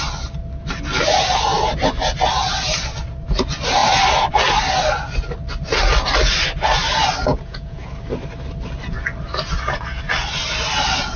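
Paper towel rubbed in strokes over freshly glued cardstock, pressing the covering paper down onto wet adhesive. There are several soft, scratchy rubbing passes, and a single sharp click comes about seven seconds in; it is quieter after that.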